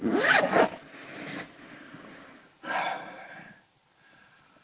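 A person settling into a sleeping bag: rustling and a loud breath about half a second in, then a short voiced sigh about three seconds in.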